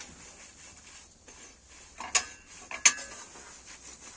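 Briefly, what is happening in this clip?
Steel clinking on steel as the blacksmith handles the cleaver blade and tongs at the anvil.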